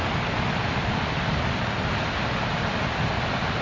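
Muddy flash-flood torrent rushing past in a steady, loud wash of noise.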